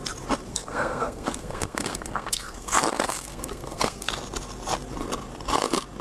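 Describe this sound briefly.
Powdery freezer frost being bitten and chewed close to a clip-on microphone.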